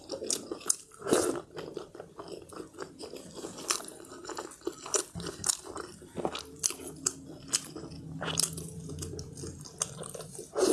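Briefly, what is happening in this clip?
Close-miked biting and chewing of glazed braised pork belly, a steady stream of irregular short mouth clicks and smacks.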